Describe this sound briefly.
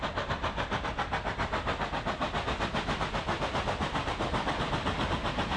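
Ivatt Class 2MT 2-6-2T steam tank engine No. 41312 working a goods train.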